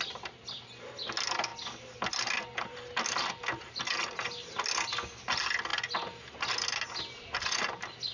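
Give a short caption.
Socket ratchet wrench clicking in repeated back-and-forth strokes while it tightens a nut onto a transmission mount stud, a burst of clicks on each return stroke.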